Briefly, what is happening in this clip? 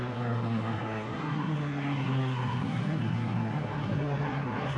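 City street traffic.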